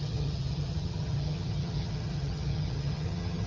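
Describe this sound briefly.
John Deere combine harvester running steadily while it unloads soybeans through its auger into a grain truck.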